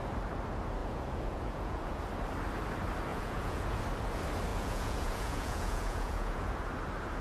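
Storm at sea: wind and heavy breaking waves make a dense, steady rush of noise that swells for a moment about halfway through.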